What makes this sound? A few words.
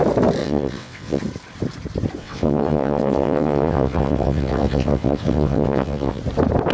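wind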